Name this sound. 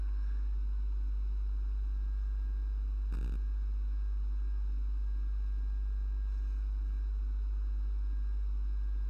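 electrical hum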